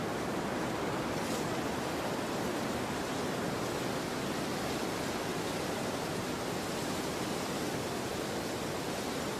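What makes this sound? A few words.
wind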